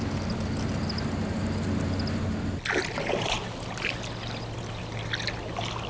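A steady low hum that stops about two and a half seconds in, followed by faint water splashes and drips from a canoe paddle dipping into calm river water, with one louder splash just after the change.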